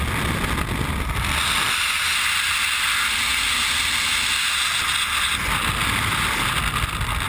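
Loud, steady wind rushing over a helmet-mounted camera's microphone in skydiving freefall. It turns hissier about one and a half seconds in and eases back again a few seconds later.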